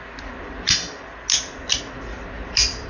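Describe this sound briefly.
Magnetic titanium fidget slider (Compoform Tesseract) snapping between positions: about seven sharp metallic clicks at uneven intervals as the strong magnets pull the sliding part into place.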